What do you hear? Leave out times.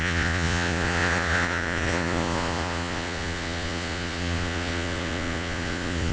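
Kobelco SK200 hydraulic excavator's diesel engine running steadily under working load as it digs and swings.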